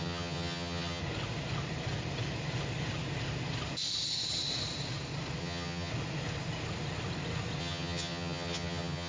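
Distant diesel passenger train moving off from the station: a steady low rumble. About three and a half seconds in there is a sudden loud hiss that fades over about a second, and two faint clicks come near the end.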